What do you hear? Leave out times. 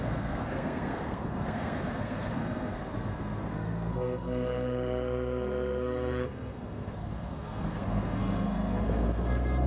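Heavy trucks driving past in a slow convoy, their diesel engines rumbling and swelling as each passes.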